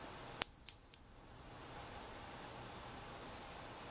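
Small gold-coloured metal hand bell struck three times in quick succession, starting about half a second in. It then rings on with a high, clear tone that fades away over about two seconds.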